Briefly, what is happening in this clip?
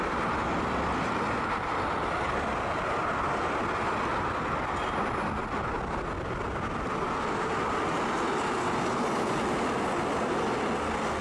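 Rubber-tyred metro trains running: a loud, steady rumble of tyres and running gear.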